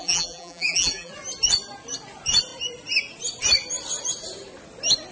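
Lories calling close by: a run of short, shrill shrieks, about one or two a second.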